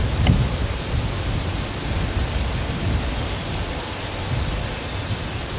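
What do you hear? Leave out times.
Meadow ambience.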